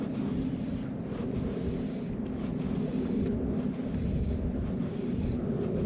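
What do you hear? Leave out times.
Wind on the microphone over choppy loch water: a steady rushing that swells and eases.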